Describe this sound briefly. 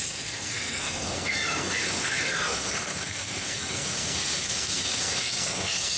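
Double-stack intermodal well cars rolling past, their steel wheels running on the rail with a steady rumble and a shifting high-pitched wheel squeal.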